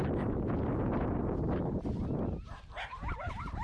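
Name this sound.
dog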